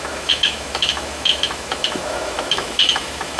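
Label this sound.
horn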